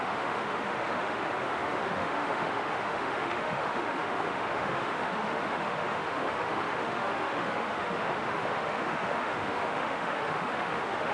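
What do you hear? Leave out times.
River water rushing over rocks and shallow rapids in a steady, even flow.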